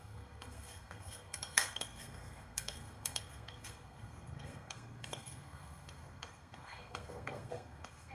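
A spatula scraping and tapping the cream container over a steel soup pot: scattered sharp clicks and knocks, the loudest about two seconds in, over a low steady hum.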